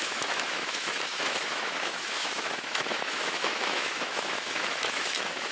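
Stiff sailcloth rustling and crackling as it is handled on deck: a steady hiss with many small crackles.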